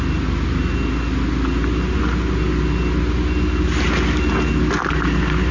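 Grimme Varitron 470 self-propelled potato harvester running steadily at a distance, its engine a low hum. Rattling and clicking join in over the last two seconds, with a sharp click about four and a half seconds in.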